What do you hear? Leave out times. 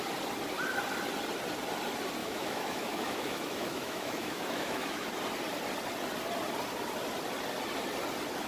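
Water rushing steadily out of a big tube raft slide and churning into its splash-down pool.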